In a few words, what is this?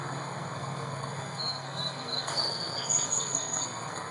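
bird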